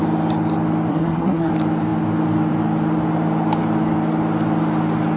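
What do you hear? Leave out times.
A steady machine hum made of a few held low tones, like a motor running without change, with a few faint ticks over it.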